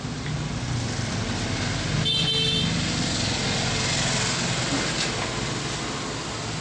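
Road traffic, a steady rumble and hiss of passing vehicles, with a short vehicle horn toot about two seconds in.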